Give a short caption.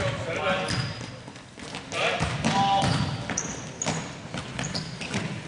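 Basketball game on an indoor hardwood court: the ball bouncing, short high sneaker squeaks, and players and spectators calling out.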